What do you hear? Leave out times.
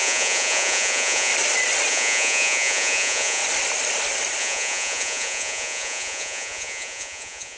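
Steady rush of running creek water with small birds chirping.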